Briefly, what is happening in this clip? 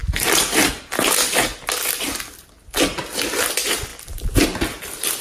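Hands squeezing, stretching and pressing a thick, beaded pink slime, making irregular crackles and pops as it folds and traps air.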